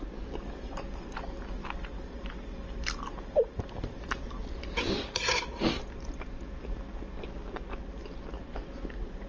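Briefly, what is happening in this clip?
Close-miked eating: a person chewing soft braised eggs and sauced noodles, with many small wet mouth clicks and, several times, a louder slurp of noodles.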